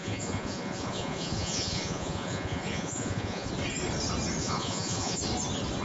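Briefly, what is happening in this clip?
Small songbirds chirping: many short, high calls, some sweeping down in pitch, scattered irregularly over a faint steady background hiss.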